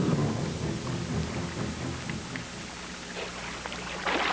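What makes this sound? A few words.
water splashing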